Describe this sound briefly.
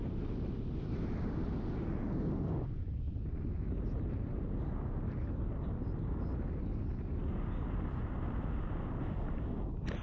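Wind from the flight's airspeed buffeting an action camera's microphone, a loud, steady rumble that eases briefly a couple of times.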